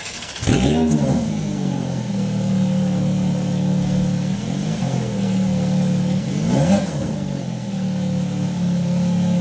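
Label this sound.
car engine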